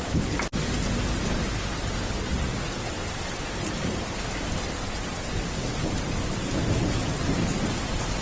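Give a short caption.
Steady rain falling.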